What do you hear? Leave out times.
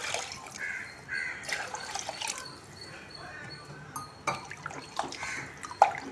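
Water being poured into a pressure cooker of sautéed vegetables, soaked rice and moong dal, splashing irregularly as it fills the pot.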